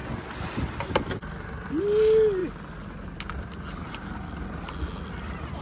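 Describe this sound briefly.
Wind and water noise on a small boat at sea, with a few light clicks and knocks.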